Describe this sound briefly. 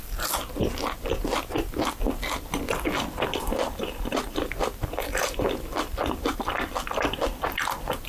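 Close-miked eating: a person biting into and chewing desserts, a dense, continuous run of short clicks and mouth noises.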